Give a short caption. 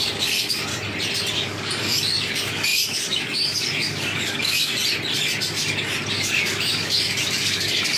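Many finches chirping and calling at once, a dense, continuous chorus of high chirps.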